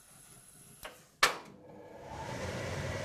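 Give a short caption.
Industrial pressing equipment during seam pressing: a few sharp clicks.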